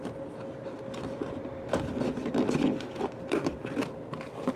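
Hands pressing and tucking the tabs of a craft-kit planetarium dome, the sheet pieces rustling and crinkling, with two sharp clicks about two and three and a half seconds in, the second the louder. A faint steady hum runs underneath.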